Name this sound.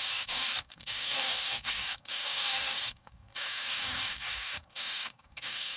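electric ratchet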